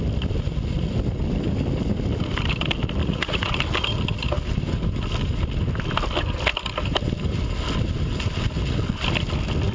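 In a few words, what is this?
off-road bike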